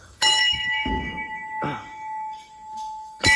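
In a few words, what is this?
temple bell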